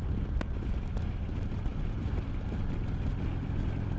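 Harley-Davidson Road King Special's V-twin engine running steadily at highway cruising speed, with wind rush over the handlebar-mounted microphone. There is one short click about half a second in.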